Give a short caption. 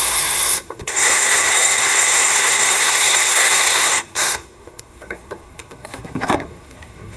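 Cordless drill running under load as it drills out spot welds in a steel bracket.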